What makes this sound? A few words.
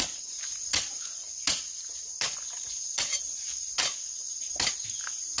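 hoe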